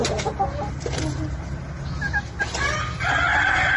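Chickens clucking faintly in short calls, then a louder, drawn-out call near the end.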